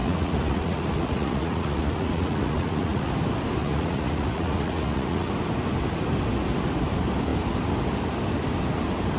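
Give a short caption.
Waterfall cascading over rock ledges into whitewater rapids: a steady, unbroken rush of water.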